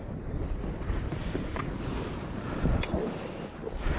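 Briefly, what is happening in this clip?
Skis sliding and turning through snow, a hiss that swells and fades with each turn, with wind rumbling on the microphone.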